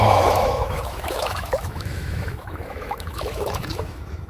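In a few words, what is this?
water splashing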